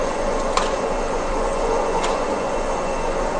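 Steady machine hum with several held tones from the CT room's equipment, with two faint light clicks about a half and two seconds in as the contrast injector's connecting tubing is handled.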